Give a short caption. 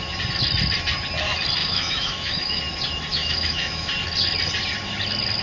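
Insect chorus: a steady high whine and a high note pulsing evenly, with many short bird chirps and chattering calls over it.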